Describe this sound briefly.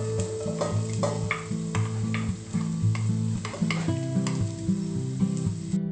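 Chopped garlic sizzling in hot oil in a stainless steel pan, stirred with a wooden spatula that scrapes and taps against the pan.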